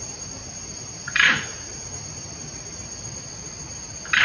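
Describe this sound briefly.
Steady, high-pitched insect chorus, such as crickets.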